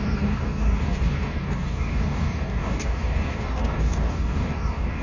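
Steady low rumble inside a car's cabin, with a few faint clicks of a man chewing a mouthful of chili cheeseburger.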